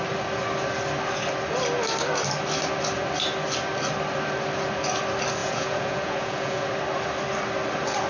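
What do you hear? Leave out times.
Scales being scraped off a rohu fish against the blade of a boti: quick runs of sharp, scratchy clicks in bursts with short pauses between them.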